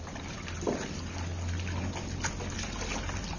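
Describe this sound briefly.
Wooden paddle stirring a watery soap mixture of caustic soda, oil and alcohol in a large plastic basin, the liquid swishing and sloshing as it begins to thicken into a paste.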